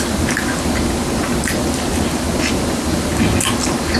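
A person chewing Korean-style fried chicken wings close to the microphone, with a handful of short, crisp clicks and mouth sounds spread through, over a faint steady hum.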